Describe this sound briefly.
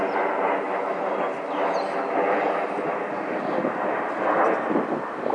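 Airbus A321-200 airliner passing overhead.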